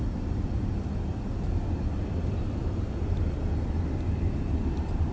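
Steady low rumble of a distant Boeing 757-200's jet engines as it climbs out after takeoff.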